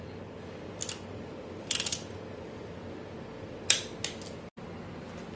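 Torque wrench working the L19 head stud nuts on a VQ37VHR cylinder head: a few sharp metallic clicks, the loudest about three and a half seconds in, and a short run of quick ratchet ticks about one and a half seconds in, each click marking a nut coming up to its set torque. A steady low hum runs underneath.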